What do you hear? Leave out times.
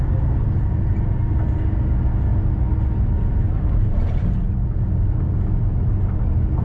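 Steady engine drone and road noise heard from inside a moving bus, with a few faint knocks from the body.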